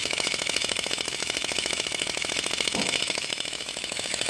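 Star Power vacuum (flame-licker) model engine running on its alcohol flame, its piston and valve gear clattering in a fast, even rhythm.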